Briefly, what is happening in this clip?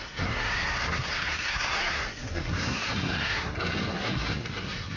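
Wind buffeting a GoPro microphone during a fast ski run, with the hiss and scrape of skis on hard, choppy snow swelling with each turn.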